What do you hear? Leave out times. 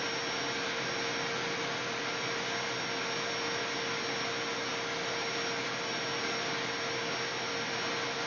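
Metal lathe running steadily while a tool faces and bores a cast iron workpiece, a continuous whir with a constant mid-pitched hum.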